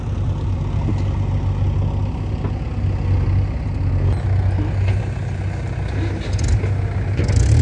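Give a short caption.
Diesel engines of farm tractors and a backhoe loader running at work.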